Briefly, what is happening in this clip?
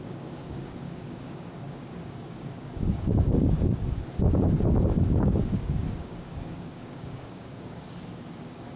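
Coloured pencil shading back and forth on paper laid on a desk, in quick rubbing strokes.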